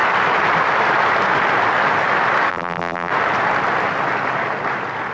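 Audience applauding, holding steady and then dying away over the last couple of seconds.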